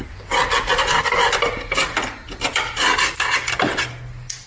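Scraping and picking at thick underseal and rusted sheet metal under a car's sill and wheel arch: a quick run of irregular rasping scrapes that eases off near the end.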